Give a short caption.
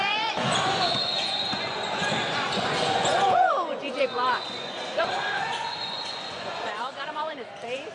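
Basketball dribbled on a hardwood court, with sneakers squeaking in many short rising and falling squeals and background voices from players and onlookers.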